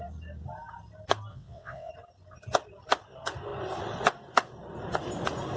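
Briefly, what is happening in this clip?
Chef's knife slicing garlic cloves on a plastic cutting board.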